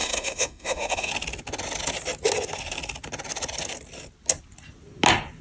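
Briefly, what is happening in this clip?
Felt-tip marker scratching across paper as it is driven around a plastic Spirograph wheel, in two long stretches of steady scratching. Between them come a few sharp clicks.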